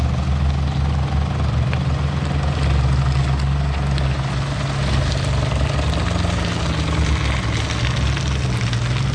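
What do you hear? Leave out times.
Toyota Land Cruiser Prado SUV's engine running at low revs as it crawls over a muddy off-road track.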